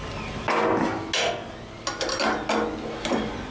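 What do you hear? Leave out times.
Steel spanner working nuts and bolts on a bandsaw's steel vice.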